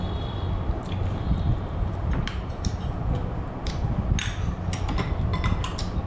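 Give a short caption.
Metal spoon clinking and scraping against a small ceramic bowl during a meal: scattered short, sharp clinks over a steady low background hum.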